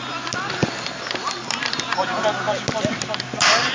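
A football being kicked on artificial turf, with several sharp knocks spread through and a short, louder noisy burst near the end, among players' shouts.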